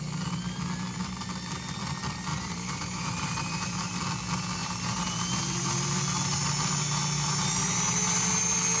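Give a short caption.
Variable-speed corded electric drill motor running up under a slowly squeezed trigger.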